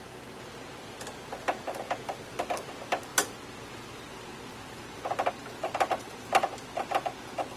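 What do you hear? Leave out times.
Light clicks and ticks in irregular clusters.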